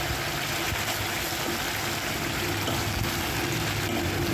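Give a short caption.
Chicken pieces and browned onions sizzling in oil on high heat in a metal pot, stirred with a ladle that clicks and scrapes against the pot at irregular moments. The chicken is being fried dry of the water it releases.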